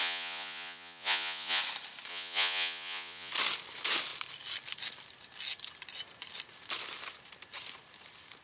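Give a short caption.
Dry leaf litter and twigs crackling and snapping underfoot, with stems and fronds brushing, as someone pushes on foot through dry jungle undergrowth. Irregular snaps come throughout.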